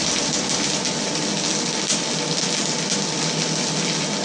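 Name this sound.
frying pan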